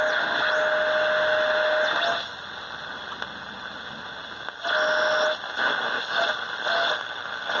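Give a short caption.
1950 Zenith Trans-Oceanic G500 tube shortwave receiver being tuned across the band: loud hiss and static that swells and drops as the dial moves, with short steady whistles now and then.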